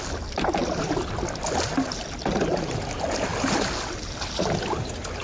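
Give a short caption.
A small wooden canoe being pushed along with a long pole.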